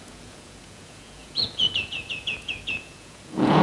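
A small bird singing a quick run of about seven short, high chirps, each dipping in pitch, over quiet film hiss. Near the end a car engine comes in and grows louder.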